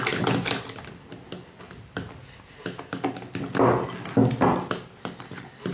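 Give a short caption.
A fork clicking and scraping against a ceramic bowl as flour is stirred into a wet batter, a rapid run of small ticks.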